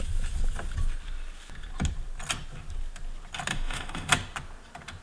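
Gloved hands wiping thermal compound off a CPU with a cloth, a low rubbing handling noise, followed by a few sharp clicks and knocks as the hands work at the CPU socket.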